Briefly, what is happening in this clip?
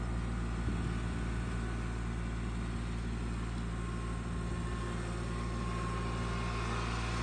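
Kubota L3901 compact tractor's three-cylinder diesel engine running at a steady speed.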